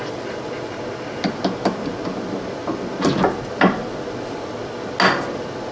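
Hard metal parts being handled and set down: a scatter of clinks and knocks, the loudest about five seconds in with a brief ring, another sharp knock near the end.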